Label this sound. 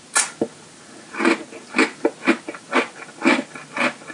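chewing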